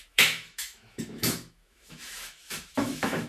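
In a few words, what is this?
staple gun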